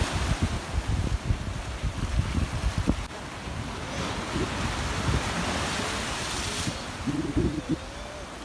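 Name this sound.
ocean waves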